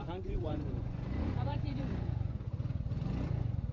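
An engine running with a rapid, even low pulsing, under talking voices.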